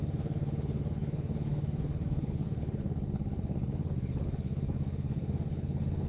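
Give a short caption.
Kawasaki Vulcan 500's parallel-twin engine running through fishtail exhaust tips fitted with homemade silencers, heard from the saddle while riding at low speed. The note holds steady.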